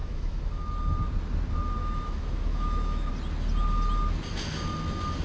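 A truck's reversing alarm beeping steadily, about one beep a second, over a low engine rumble, with a brief hiss about three-quarters of the way through.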